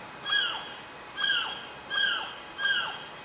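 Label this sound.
gull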